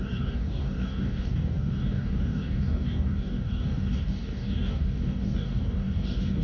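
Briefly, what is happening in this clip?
Steady low hum of room or appliance noise.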